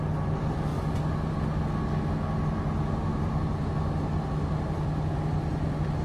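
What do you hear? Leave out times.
Route bus's diesel engine running at a steady note.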